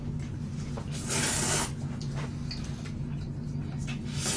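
Noodles slurped up from chopsticks twice, each slurp about half a second long, one about a second in and one near the end, over a low steady hum.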